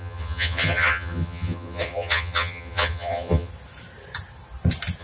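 A sheet of paper being folded and creased by hand against a hard countertop: a run of short, irregular crinkles and taps.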